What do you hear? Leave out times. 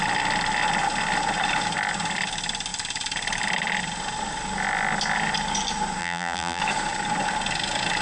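Off-road vehicle engine running steadily while driving, with short bursts of clatter now and then.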